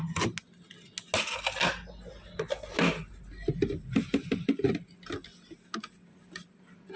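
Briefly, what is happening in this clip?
Handling noises of a clear plastic spider transport box: scattered taps, knocks and rustles as it is gripped and moved.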